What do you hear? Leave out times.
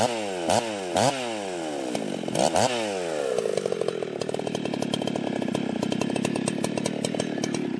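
Modified Husqvarna 61/272 two-stroke chainsaw blipped up to speed and let off several times.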